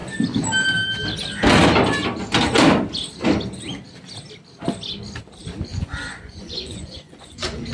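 A sheet-metal door pushed shut: a scrape, then a single loud clang as it hits the frame about three seconds in, followed by a few light knocks. Birds chirp faintly.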